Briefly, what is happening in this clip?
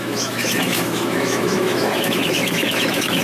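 Jump rope whirring round and ticking against a tiled floor as someone skips barefoot, with a few sharper knocks.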